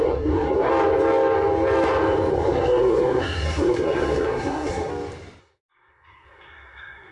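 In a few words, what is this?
train horn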